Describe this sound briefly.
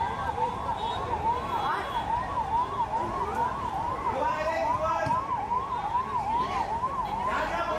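An emergency vehicle's siren in a fast yelp.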